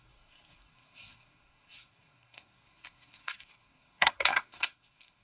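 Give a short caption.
Small spring-loaded craft scissors snipping around a stamped paper cut-out: faint, scattered little cuts.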